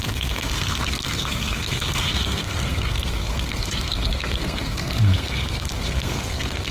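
Whole bluegill sizzling in a frying pan over hot coals: a steady crackling hiss full of small pops.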